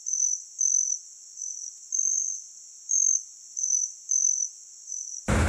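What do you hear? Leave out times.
Cricket chirping: about ten short, high chirps at uneven intervals.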